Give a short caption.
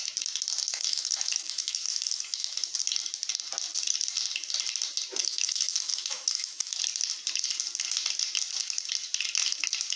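Mustard seeds frying in hot oil in a nonstick kadai: a steady sizzling hiss dotted with many small pops and crackles, growing louder as the seeds heat up and begin to splutter.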